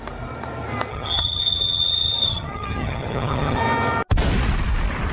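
A whistle blown in one long, steady, high blast amid crowd noise. After a sudden cut, a loud burst of noise fades away over about a second.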